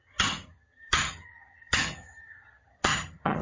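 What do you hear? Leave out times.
Hammer striking a steel tool held on a steel template plate, cutting tire rubber for a bushing.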